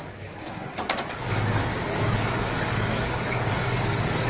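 A boat's engine running steadily, heard on deck over the rush of wind and water; it comes up louder about one and a half seconds in, after a couple of sharp clicks.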